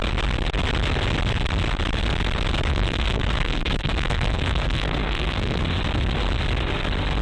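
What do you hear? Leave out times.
Motors and propellers of a ducted micro FPV quadcopter buzzing, loud and steady, with a pitch that shifts up and down as the throttle changes.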